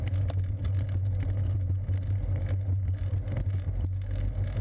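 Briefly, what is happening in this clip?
Loud, steady low rumble of a moving bicycle picked up through a seat-post-mounted GoPro Hero 2: wind and road vibration on the camera.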